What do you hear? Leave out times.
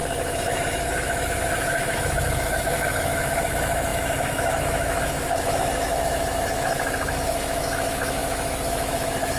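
Engine-driven corn grinding mill, belt-driven by a small stationary engine, running steadily while it grinds corn into chicken feed.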